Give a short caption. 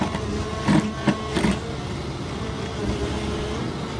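Volvo wheeled excavator's diesel engine running steadily.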